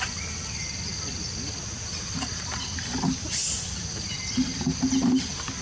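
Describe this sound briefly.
Steady, high-pitched drone of insects.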